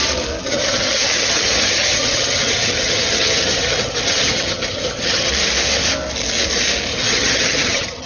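Clear plastic bag crinkling and rustling as hands squeeze and knead a soft avocado-and-flour bait dough inside it: an irregular, continuous run of rubbing and crinkling.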